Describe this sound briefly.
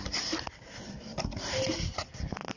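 Cardboard and plastic blister-pack cards rustling and clicking irregularly as they are handled in a shipping case of carded die-cast cars.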